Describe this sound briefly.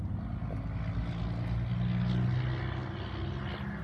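Chevrolet Silverado dually pickup's engine idling with a steady low hum.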